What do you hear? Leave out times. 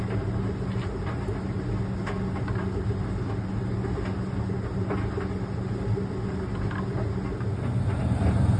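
Fisher & Paykel ED55NZ clothes dryer running: a steady motor hum with the drum tumbling the load and scattered light clicks.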